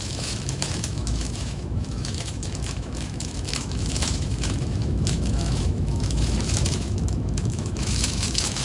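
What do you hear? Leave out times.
Crinkling and rustling of decorating materials being handled by hand.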